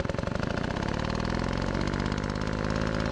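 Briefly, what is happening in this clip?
Freshly rebuilt Tecumseh HSK70 single-cylinder snow thrower engine starting.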